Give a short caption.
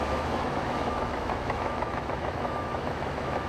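Heavy diesel earthmoving machinery running steadily.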